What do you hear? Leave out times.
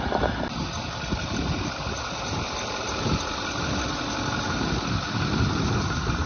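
Ford F-250 Super Duty pickup engine idling steadily.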